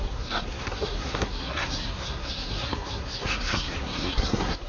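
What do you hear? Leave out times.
Low-level outdoor background noise with a steady low rumble and scattered light clicks and knocks.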